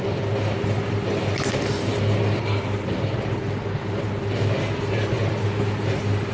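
Steady low mechanical hum with a light hiss in a kitchen where a curry is boiling on a gas stove. A little under one and a half seconds in there is a single sharp metallic clink as raw mango pieces go into the aluminium pan.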